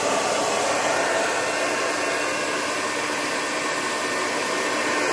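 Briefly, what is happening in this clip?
Handheld hair dryer running steadily, blowing air.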